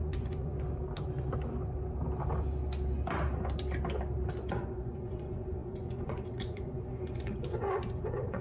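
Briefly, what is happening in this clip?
Plastic debubbler stick clicking and scraping against the glass of mason jars packed with pineapple chunks and water, in scattered light knocks as it is worked down the sides of each jar to release air bubbles. A faint steady hum runs underneath.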